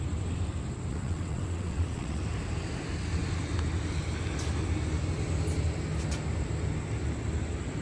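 A train rolling past the platform: a steady low rumble, with a few faint clicks about four and a half and five and a half seconds in.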